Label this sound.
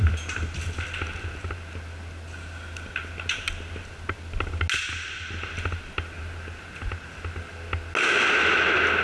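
bang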